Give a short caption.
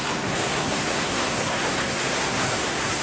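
Compressed-air blow gun blasting a freshly milled steel fixture clean: one steady, loud hiss.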